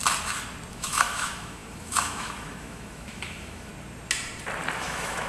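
Kitchen knife slicing chilies on a wooden cutting board: three faint sharp taps of the blade on the board, about a second apart. About four seconds in, a short rustle and then a faint steady hiss.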